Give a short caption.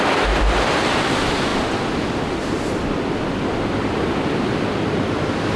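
Ocean surf breaking and washing in a continuous rush.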